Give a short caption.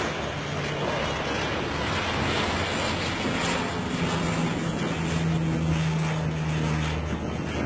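Firefighting airplane flying past, its propeller engines giving a loud, steady drone over a rushing noise, with a low hum that grows and fades.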